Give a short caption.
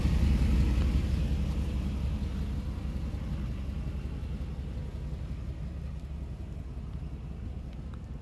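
1992 Cadillac Brougham's V8 idling, heard as a steady low exhaust rumble from under the car.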